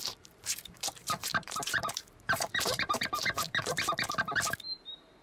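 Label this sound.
sponge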